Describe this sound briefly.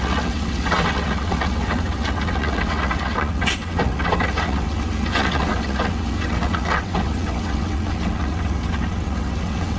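Heavy earthmoving machine's diesel engine running steadily.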